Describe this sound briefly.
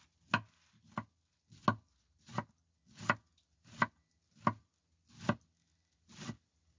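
Kitchen knife chopping vegetables on a cutting board.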